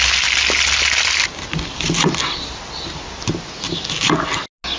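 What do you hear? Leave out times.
Fish frying on a hot iron sadj griddle over a campfire, sizzling.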